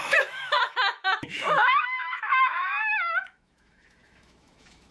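A woman laughing, then giving high, sliding squeals for about four seconds; after that it goes fairly quiet.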